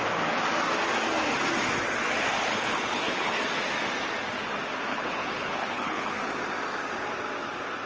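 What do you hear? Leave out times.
A motor vehicle passing close by, its engine hum and tyre noise fading steadily as it moves away.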